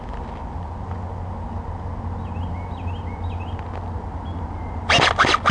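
Small birds chirping in short repeated calls over a quiet outdoor background; about five seconds in, a quick run of five or six loud, sharp noises close to the microphone, lasting about a second.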